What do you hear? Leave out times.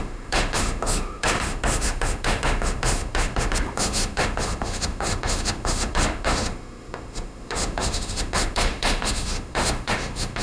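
Chalk writing on a blackboard: quick, faint taps and scratches of the chalk stroke by stroke, in runs broken by a few short pauses.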